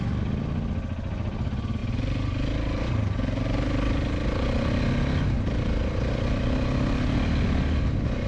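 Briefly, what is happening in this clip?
Enduro motorcycle engine running under way, its pitch rising and falling again and again as the throttle is opened and eased, over a steady low rumble.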